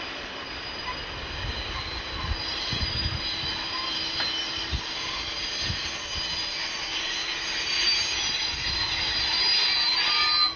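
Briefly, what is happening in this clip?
A steam-hauled passenger train's wheels and brakes squealing as it slows, growing louder, over a rumble of running gear.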